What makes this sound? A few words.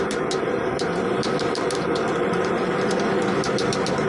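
hammer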